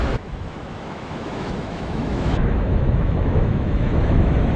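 Ocean surf breaking and washing over a rock ledge, with wind buffeting the microphone. The sound drops suddenly just after the start, then builds steadily as a wave crashes against the rocks.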